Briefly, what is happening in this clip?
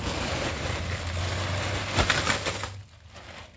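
Plastic bags crinkling and rustling as hands pull open a plastic mailer and handle the clear plastic wrapping.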